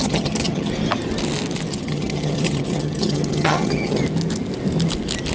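Thin clear plastic packaging crinkling and tearing as hands pull open the bag around a toy gun, with many small sharp crackles and a louder crackle about three and a half seconds in, over a low steady rumble.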